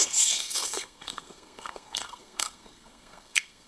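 A person biting and chewing braised pork off a large bone: a loud bite at the start, then chewing with scattered small clicks and one sharper click a little before the end.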